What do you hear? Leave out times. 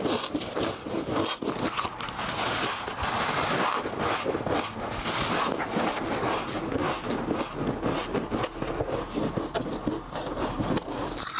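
Mouthfuls of powdery freezer frost being bitten and chewed, a dense, continuous run of squeaky crunches and crackles. The gloved hand scooping and squeezing frost from the heap adds to the crunching.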